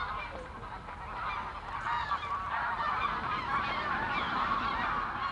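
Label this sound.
bird flock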